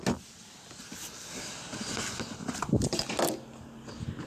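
Handling noise of a phone being moved about: a few sharp knocks and bumps with rubbing against a faint hiss.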